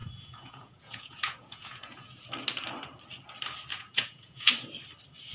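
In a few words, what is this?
paper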